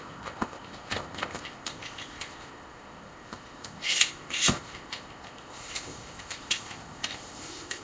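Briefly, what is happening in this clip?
Scattered plastic and metal clicks and clatter of Infinity Nado spinning-top parts and a launcher being handled and snapped together.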